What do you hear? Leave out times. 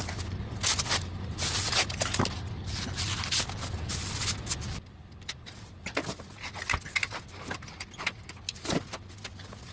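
Scattered clicks, scrapes and rustles of hand work along a baseboard: blue painter's tape being pulled from the roll and pressed down, and a paper towel wiping, over a steady low hum.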